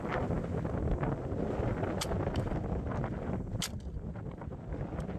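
Sharp cracks and snaps of a model Oldsmobile car breaking under a high heel, the loudest about two and three and a half seconds in. Steady wind noise on the microphone runs underneath.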